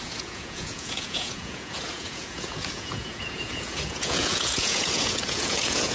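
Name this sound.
rustling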